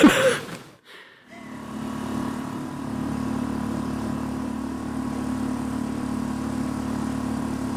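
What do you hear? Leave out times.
Small boat's outboard motor running at a steady speed.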